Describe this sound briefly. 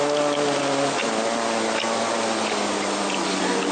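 Distant car engine revving up and down.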